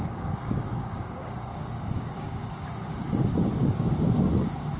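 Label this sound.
wind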